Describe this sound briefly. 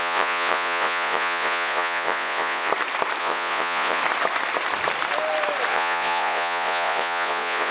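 Audience applauding: a large crowd clapping steadily and densely.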